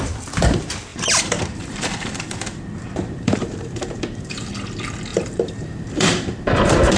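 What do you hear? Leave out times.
A drip coffee maker being handled.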